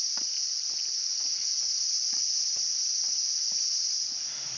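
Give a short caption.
Loud, steady, high-pitched drone of cicadas in tropical forest, with regular footsteps on a dirt path.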